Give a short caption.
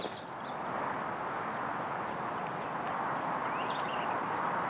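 Outdoor ambience with no speech.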